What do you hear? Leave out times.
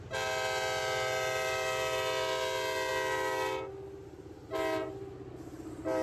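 A freight train led by three EMD GP38-series diesel locomotives approaches, its diesel rumble growing steadily louder.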